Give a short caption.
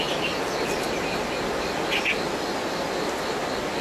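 Forest ambience: a steady background hiss.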